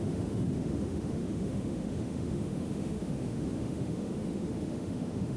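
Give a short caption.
Ocean surf breaking on a beach.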